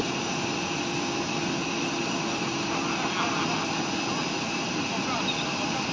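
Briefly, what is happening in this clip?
An MC-21 jet airliner's turbines running steadily nearby: a high, even whine over a rushing hiss.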